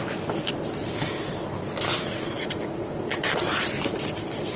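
Pages of a large photo book being handled and turned by hand: several soft paper swishes with a few light ticks in between.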